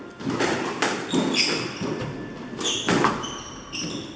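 Squash ball struck and hitting the court walls, a few sharp knocks, with court shoes squeaking briefly on the wooden floor between them.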